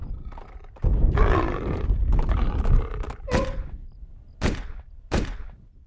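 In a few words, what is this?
rifle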